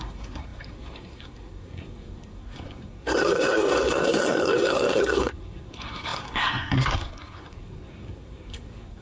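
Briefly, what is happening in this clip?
A drink sucked up through a plastic straw from a paper fountain-drink cup.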